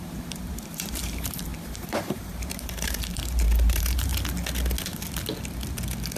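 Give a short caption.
Snap-off utility knife blade cutting and shaving a bar of dry soap: irregular crisp cracks and scraping crackles as curls and flakes break away.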